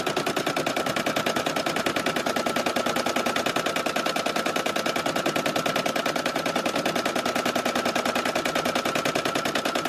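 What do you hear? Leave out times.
Computerised embroidery machine stitching out a design on a baby romper, the needle hammering in a fast, steady rhythm.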